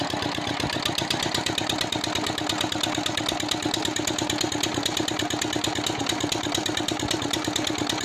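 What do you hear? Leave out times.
JD 18 hp single-cylinder diesel engine being started.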